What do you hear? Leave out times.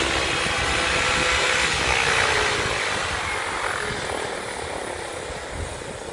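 Electric 3D RC helicopter with an Egodrift motor in flight: the rotor blades swish and the motor whines, swelling loudly again and again as it throws 3D manoeuvres and passes close.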